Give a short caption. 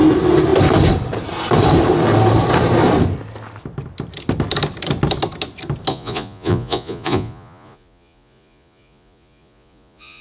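Canoe hull sliding and scraping across the roof-rack bars of a pickup truck cap.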